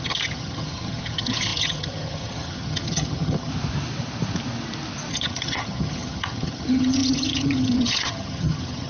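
Mesh squishy stress ball being squeezed and kneaded by hand: short bursts of crackling, squelching noise every second or two as the gel beads push out through the net.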